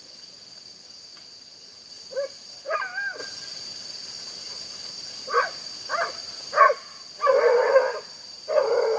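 Hunting dogs baying on the trail of an armadillo: a few short separate bays, then longer drawn-out bays in the last two seconds.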